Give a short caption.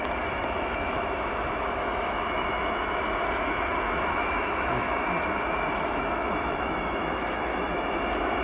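Antonov An-225 Mriya's six D-18T turbofan engines at takeoff power, a loud steady rumble with a high whine, as the aircraft rolls down the runway and climbs away.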